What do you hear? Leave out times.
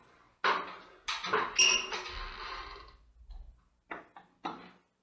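Handling noises from a cordless drill-driver and screw being brought up to a wall plug.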